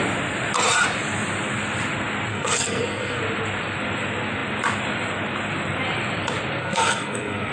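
Metal spatula scraping and knocking against a metal wok while stir-frying pork skin pieces: about five short scrapes spread a second or two apart, over a steady low hiss.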